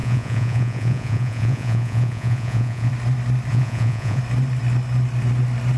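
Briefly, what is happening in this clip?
1966 Ford Mustang's V8 idling steadily.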